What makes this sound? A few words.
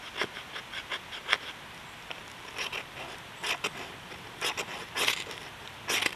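knife scraping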